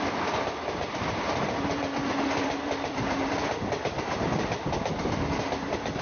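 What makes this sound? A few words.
train horn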